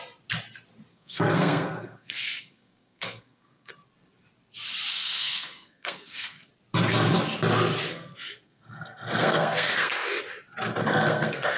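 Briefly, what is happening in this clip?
Scissors cutting through drafting paper along a straight pattern line: a quick run of snips, a stretch of scattered snips with a brief paper rustle.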